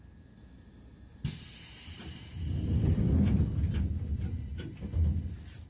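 Seibu 2000 series electric train heard from inside the car while running. About a second in, a sudden thump and rush of hissing noise begins and swells into a loud, heavy rumble with sharp clicks of wheels over rail joints. Near the end it falls back to the quieter steady running noise.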